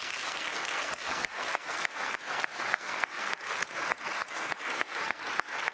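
Audience applauding. It breaks out suddenly and soon settles into rhythmic clapping in unison, about three claps a second.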